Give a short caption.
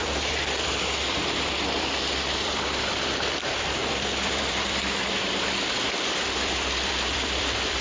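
Steady rushing, splashing water with a low hum underneath, and two brief clicks.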